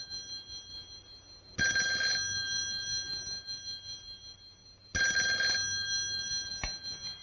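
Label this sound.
telephone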